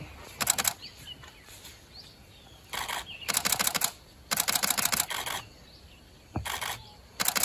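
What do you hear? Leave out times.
A flying insect buzzing as a steady hum with a few short breaks.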